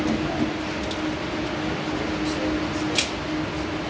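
Steady drone of an indoor shooting range's ventilation system with a constant low hum. Over it, a few small clicks from a pistol being handled, the sharpest about three seconds in and a quick cluster at the very end.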